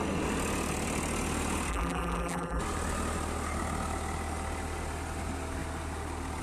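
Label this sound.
tractor engine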